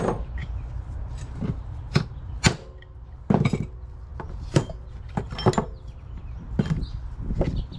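Hand tools and metal driveshaft parts knocking and clanking on a workbench as parts are pried apart and handled: irregular sharp knocks, a few with a short metallic ring, over a steady low rumble.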